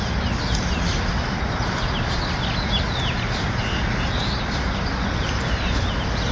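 Steady rushing of a fast-flowing river, with many short bird chirps scattered over it.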